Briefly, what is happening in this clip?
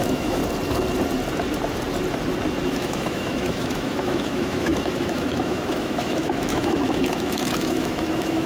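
Traxxas TRX-6 six-wheel RC crawler's electric motor and geared drivetrain whining steadily as it crawls slowly over rocks and dirt, the pitch wavering with the throttle.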